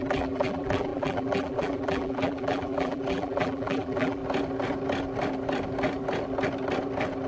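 Embroidery-only sewing machine stitching out a design: a quick, even beat of needle strokes, about five a second, over a steady motor hum.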